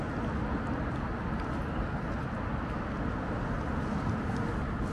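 City street ambience: a steady low rumble of distant road traffic, with a few faint ticks.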